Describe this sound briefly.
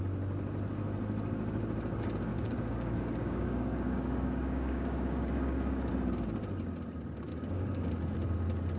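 Vehicle engine running under way, heard from inside the cab: a steady low drone whose pitch climbs gradually.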